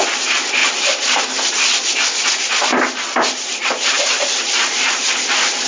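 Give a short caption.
Hand scrub brush with stiff bristles scrubbing shower floor tiles in quick, repeated back-and-forth strokes.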